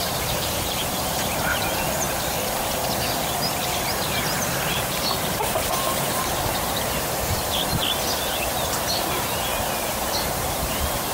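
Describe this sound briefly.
Outdoor morning birdsong: small birds chirping on and off, with domestic hens clucking.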